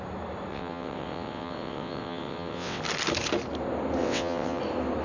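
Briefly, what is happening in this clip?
Plastic food packaging crinkling and rustling as individually wrapped buns are tipped out of their outer bag onto a table.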